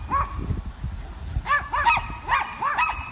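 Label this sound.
dog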